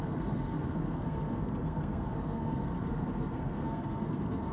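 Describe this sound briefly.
Steady airliner cabin noise heard from a window seat: the even rush of the jet engines and the airflow over the fuselage, with a thin steady tone running through it.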